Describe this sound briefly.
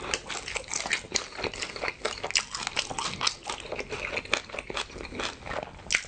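Close-miked biting, crunching and chewing of crispy fried honey chicken drumsticks: a dense, continuous run of crackly crunches.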